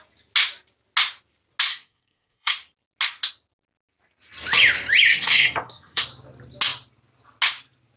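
Hand hammer striking a red-hot steel chopper blade on an anvil while it is forged, in sharp, regular blows about every two-thirds of a second, with a quicker run of blows about halfway through.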